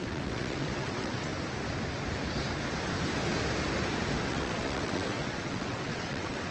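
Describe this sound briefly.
Small waves breaking and washing up a sandy beach.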